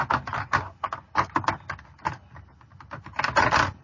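Quick irregular clicks and clatter of makeup brushes and cases being rummaged through, with a denser, louder burst of rattling near the end.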